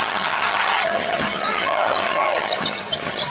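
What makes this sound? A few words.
basketball game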